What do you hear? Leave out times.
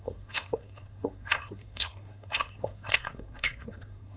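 Close-miked chewing of a mouthful of steamed momo dumplings.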